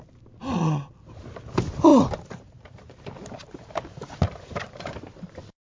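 Two cries falling in pitch, a short one about a second in and a louder, longer one about two seconds in, among scattered sharp knocks and clicks. The sound cuts off abruptly near the end.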